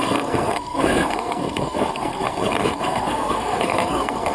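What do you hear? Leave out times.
Axial SCX10 Honcho 1/10-scale electric RC crawler driving over rocks and dirt, heard from a camera mounted on the truck: a steady whine of motor and gears with frequent clicks, knocks and rattles of the tyres and chassis on stones.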